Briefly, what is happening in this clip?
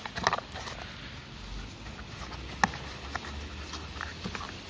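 A microfibre cloth rubbing and wiping inside the black plastic air filter cover of a Makita EK7651H power cutter.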